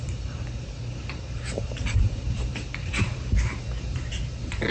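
Soft scratching and rustling of paws on a plush bedspread as a chihuahua puppy paws at a cat, with a few soft thumps and a short burst of noise near the end, over a low steady hum.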